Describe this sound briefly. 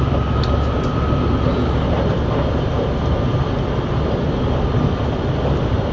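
Passenger train running.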